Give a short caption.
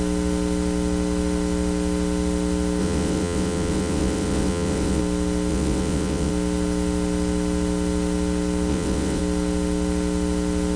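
Steady, faint electrical hum with several even tones and no other sound.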